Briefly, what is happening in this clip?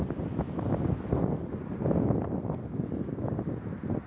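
Wind buffeting a phone's microphone outdoors: a low, uneven rumble that swells and drops in gusts.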